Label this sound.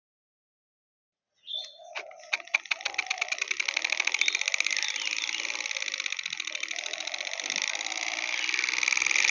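model chaff cutter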